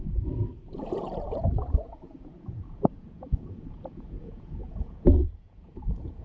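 Muffled water sloshing and gurgling against a camera held at or just under the water surface. It comes in irregular low rumbling surges, with a few sharp knocks, the loudest about five and a half seconds in.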